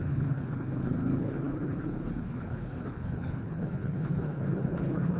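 A motor vehicle engine running close by, its low hum growing louder toward the end.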